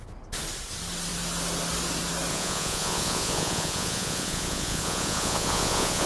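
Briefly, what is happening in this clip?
Pressure washer spraying water onto the underside of a car's hood.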